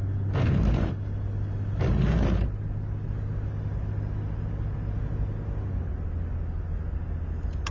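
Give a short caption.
Car engine running and road noise heard from inside the cabin while driving, a steady low hum.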